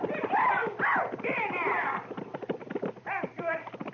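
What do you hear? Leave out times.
Horses galloping: rapid, steady hoofbeats as a small herd is driven in at a run.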